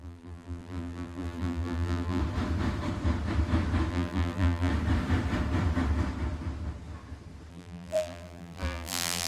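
Steam locomotive chuffing with an even pulse, building up and then fading away, followed about eight and a half seconds in by a loud hiss of steam lasting about a second.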